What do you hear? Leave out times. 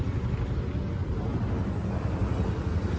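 A formation of military helicopters flying low overhead: a loud, steady rotor thrum and engine noise, heavy in the low end.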